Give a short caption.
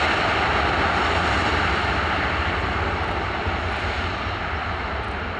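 Boeing 737-800's twin CFM56-7B turbofan engines at takeoff thrust as the jet rolls past on its takeoff run.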